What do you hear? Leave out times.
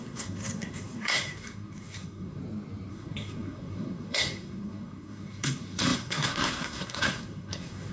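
Spoon clinking and scraping against dishes while chocolate topping is spooned onto a cake. There are a handful of sharp separate clinks.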